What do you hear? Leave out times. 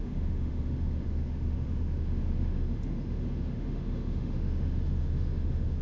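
Steady low rumble of a car driving, heard from inside the cabin: road and engine noise.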